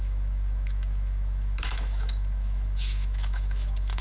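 Paper sheets being handled on a desk: a sharp tap about two seconds in, then a brief rustle of paper near the end, over a steady low hum.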